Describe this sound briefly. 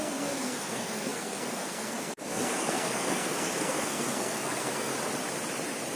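Waterfall rushing steadily, a loud even hiss of falling water.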